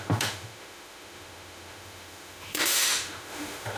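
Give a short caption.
Small wooden window muntins being toenailed into the frame: a handful of sharp cracks, typical of a pneumatic nailer firing, spread through.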